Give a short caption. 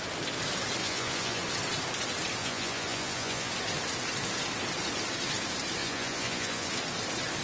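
Heavy rain falling steadily onto waterlogged ground and standing water: a dense, even hiss of countless drops that does not let up.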